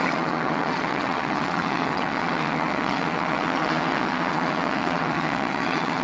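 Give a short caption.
A car engine running steadily with a low, even hum, under a continuous rushing noise.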